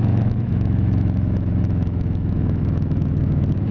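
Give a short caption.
Harley-Davidson touring motorcycle's V-twin engine heard from the rider's seat as the bike gets under way.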